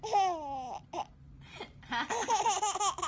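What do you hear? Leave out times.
Baby laughing hard in repeated fits.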